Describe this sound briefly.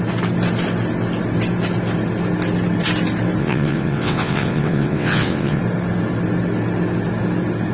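Steady background machine hum.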